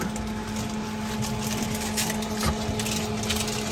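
A steady mechanical hum, with a low drone and a few fainter steady tones, and small clicks and rustles over it.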